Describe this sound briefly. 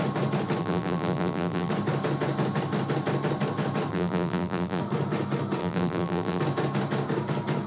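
CNY E900 computerized embroidery machine stitching a design: the needle running in a rapid, even rhythm of strokes over a steady motor hum.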